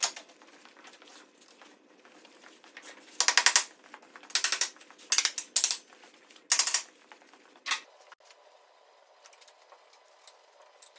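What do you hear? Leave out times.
Hand tools working on a tractor: scattered light metallic clicks.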